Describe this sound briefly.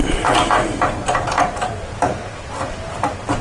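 Small plastic clicks and scrapes of IC chips being pulled and pressed back into their sockets on a Commodore PET 2001 mainboard while re-seating them.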